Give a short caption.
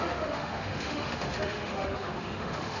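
Steady crowd sound in a busy pedestrian passage: indistinct voices and footsteps, with a wheeled suitcase rattling as it rolls over the tiled floor.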